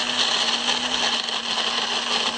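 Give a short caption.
Electric countertop blender crushing ice and strawberries into a smoothie. The motor starts abruptly and hums steadily.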